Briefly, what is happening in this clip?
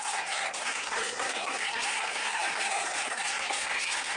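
Applause: many hands clapping in a steady, dense crackle, with a few voices exclaiming over it.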